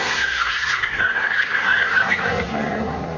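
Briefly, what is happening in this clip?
A rally car driven hard through tight turns. The engine revs rise and fall again and again as the driver lifts off and gets back on the throttle. The tyres squeal in slides several times.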